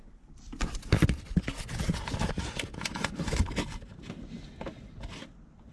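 A quick, irregular run of clattering knocks and scrapes for about three seconds, with a few more near the end.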